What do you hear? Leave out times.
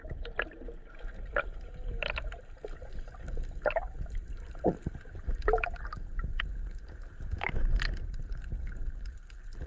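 Water gurgling and bubbling heard from underwater, muffled.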